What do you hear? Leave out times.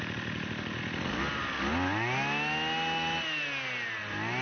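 Mitsubishi TL33 two-stroke brush cutter engine, badged Ryobi, idling.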